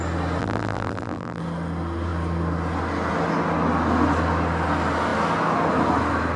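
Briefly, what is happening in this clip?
Antonov An-24's twin turboprop engines passing overhead.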